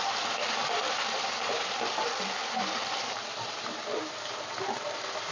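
A whole fish shallow-frying in hot oil in a wok, sizzling steadily with many small crackles that ease off slightly over the seconds. There is a brief knock at the very start.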